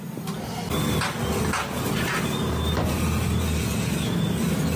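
A few sharp knocks from heavy cast-iron tractor differential housings being shifted on the ground, the loudest about three seconds in, over a steady low engine drone that comes up about a second in.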